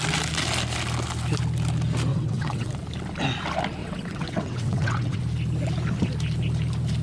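Water sloshing and trickling in a plastic tub as it is handled and lifted, with a few short knocks and rustles, over a steady low hum.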